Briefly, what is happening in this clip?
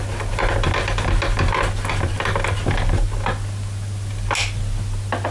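Scattered small clicks, taps and rattles of a screwdriver, screws and plastic and metal parts being handled inside an opened iMac while an SSD and its bracket are secured.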